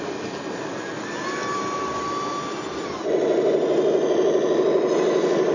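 Radio-controlled scale construction models working: a thin steady electric whine, typical of a model's hydraulic pump, rises slightly and holds for about a second and a half. About two and a half seconds in, a louder steady mechanical drone with a fast flutter abruptly takes over.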